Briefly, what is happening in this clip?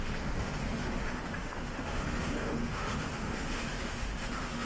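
Riding noise from an electric mountain bike on a dirt trail: wind rushing over a helmet-mounted action camera and tyres rolling over the ground.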